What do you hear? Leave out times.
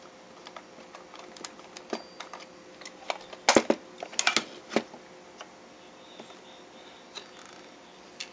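Irregular plastic clicks, snaps and knocks as the back cover of a twin-bell alarm clock is worked loose and pried off by hand.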